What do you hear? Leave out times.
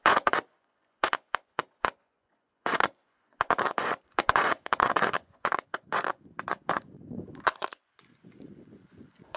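Heavy DC arcing from a copper rod fed by four truck batteries in series, touched to a computer motherboard: repeated bursts of sharp crackling and snapping as the high current burns through the board's copper ground plane. The bursts stop and start several times with short gaps.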